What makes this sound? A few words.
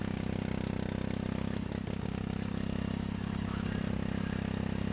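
go-kart engine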